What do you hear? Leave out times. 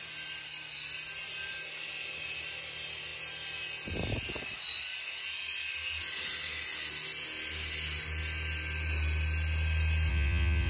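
Small electric motors and coaxial rotors of a toy-sized mini Ingenuity helicopter running in flight: a steady high-pitched whine over a low rotor buzz.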